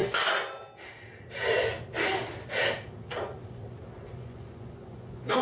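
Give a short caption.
A man's hard, forceful breathing between heavy deadlift reps: sharp gasps and blown-out breaths, several of them.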